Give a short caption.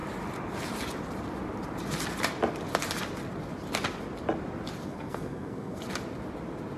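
Paper envelopes being handled and leafed through on a stack.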